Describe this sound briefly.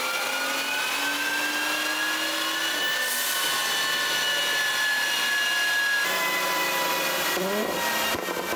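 Audi B9 S5's turbocharged 3.0-litre V6, fitted with an aftermarket intake and downpipe, running at full throttle under load on a chassis dyno, its pitch climbing steadily as the revs rise.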